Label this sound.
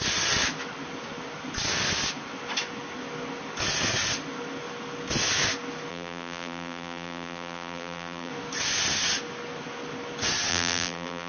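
welding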